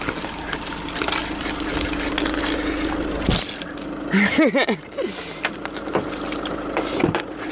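A car running at the kerb, a steady low hum that stops with a sharp thump about three and a half seconds in. Then come a brief voice-like sound and scattered clicks and rattles of handling near the car door.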